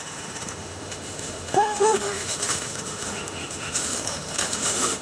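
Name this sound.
outdoor ambience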